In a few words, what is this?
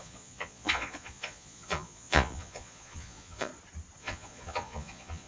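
hand tools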